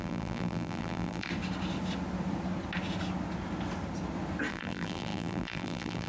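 Chalk writing on a blackboard: a handful of short, sharp taps and brief scrapes as symbols are marked, over a steady low hum.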